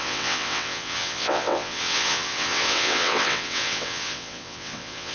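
Plastic bubble wrap crinkling faintly as it is pulled off a small picture frame by hand. There is a short sharp sound about one and a half seconds in, and the crinkling grows busier around the middle before easing off.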